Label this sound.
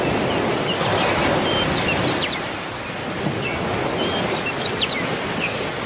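ocean waves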